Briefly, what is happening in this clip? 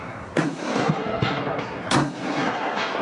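Rifle gunfire on a range, including a Japanese Type 99 Arisaka bolt-action rifle firing 7.7 mm rounds from a bench rest.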